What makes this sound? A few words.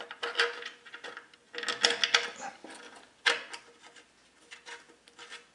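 metal parts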